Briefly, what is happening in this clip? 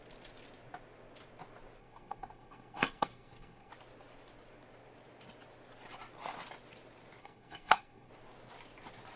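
Packaging of a trading-card box being opened: plastic wrapper crinkling and tearing, cardboard flaps being folded open, with a few sharp clicks scattered through.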